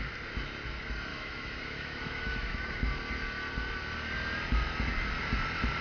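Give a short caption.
Yamaha Grizzly ATV engine running steadily at trail speed, heard from on board. Its pitch rises and eases a little as the throttle changes, over low irregular knocks from the machine jolting on the rutted snow.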